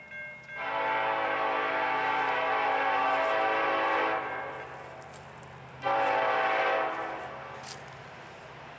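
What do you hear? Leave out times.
A train's locomotive air horn sounds a grade-crossing sequence as it approaches.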